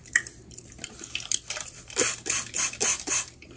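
Mouth chewing a piece of edible clay: a run of faint, wet clicks and small squishy crunches.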